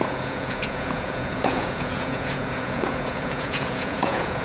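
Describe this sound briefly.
A tennis ball struck with a racket in a groundstroke rally on a hard court.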